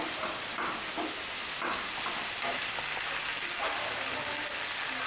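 Potato and raw banana pieces frying in oil and spice paste in a nonstick pan: a steady sizzle, with scattered scrapes and taps of a wooden spatula stirring. The masala is at the sautéing stage, just beginning to release its oil.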